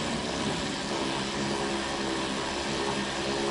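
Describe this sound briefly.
Cordless electric ratchet motor whirring steadily under load as it drives a 1/4-20 bolt that cuts its own threads through a hole in the mower's sheet metal.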